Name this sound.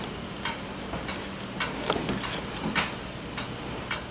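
clicks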